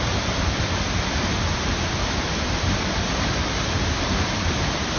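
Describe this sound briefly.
Steady rush of a tall waterfall: an even, unbroken noise of falling water.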